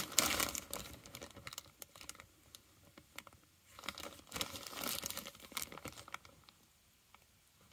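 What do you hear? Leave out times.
Cardboard boxes and plastic packaging being handled and opened, crinkling and tearing in three spells.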